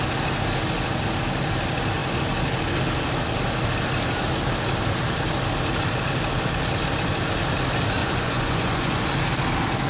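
Fire engine idling at the scene of a fire, a steady low engine drone that does not change.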